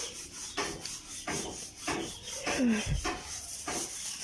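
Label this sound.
scraping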